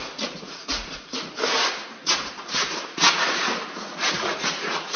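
Irregular knocks, clunks and scrapes as a tractor's rear fender is lifted off and carried away, with footsteps on a concrete floor.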